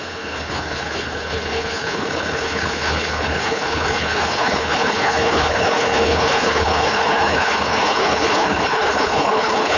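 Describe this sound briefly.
Norfolk Southern double-stack intermodal freight train passing.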